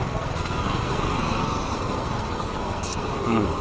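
A motorcycle engine running steadily, a low rumble, with a short hiss about three seconds in.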